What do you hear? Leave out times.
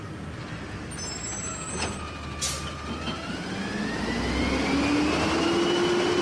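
Front-loader garbage truck, a Peterbilt 320 with an Amrep loader, revving its engine to drive the hydraulics as the forks lift a dumpster up over the cab.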